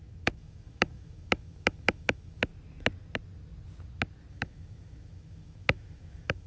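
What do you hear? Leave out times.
Stylus tip tapping on a tablet's glass screen while handwriting: a string of sharp, irregular clicks with short pauses between words.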